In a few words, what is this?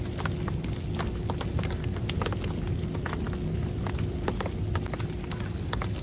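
frying pan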